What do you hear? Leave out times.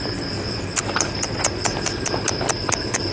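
Crickets chirping in a steady, high, pulsing trill.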